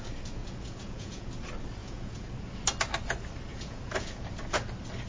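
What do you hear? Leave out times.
Irregular small clicks, taps and rattles of metal and plastic parts as a CPU heat sink is seated and its screws tightened inside an HP Z800 workstation case.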